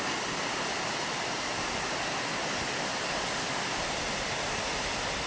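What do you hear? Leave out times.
Rocky mountain river rapids rushing, a steady hiss of white water heard from high above the gorge.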